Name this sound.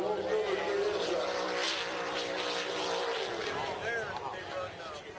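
boat engine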